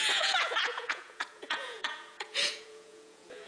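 A girl laughing: a loud breathy burst of giggling at the start, then a string of short snickers that fade out.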